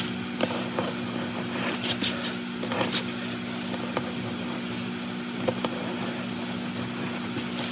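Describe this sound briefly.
Hand shears cutting through leather, a run of short, irregular crunching snips and scrapes as the blades close through the hide. A steady low hum runs underneath.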